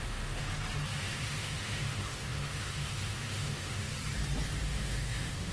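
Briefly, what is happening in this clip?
Food sizzling and being stirred on a hot pan or griddle, a steady hiss over a steady low hum.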